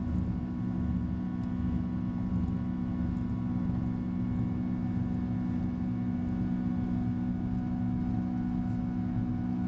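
Boeing 767-300 jet engines at take-off power during lift-off and initial climb, heard inside the cabin: steady engine noise with a strong low hum, several steady tones and a rumble underneath.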